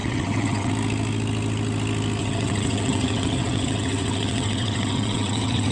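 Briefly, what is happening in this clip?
Boat engines running steadily as cargo boats and a steel barge push through a narrow sluice-gate channel, over the rush of churned water.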